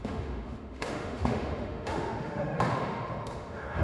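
Badminton rackets striking a shuttlecock in a rally: about six sharp hits, roughly one every half second to second, each trailing off in echo.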